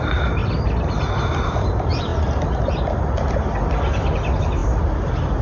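Outdoor ambience: a steady low rumble with a few faint, short bird chirps now and then.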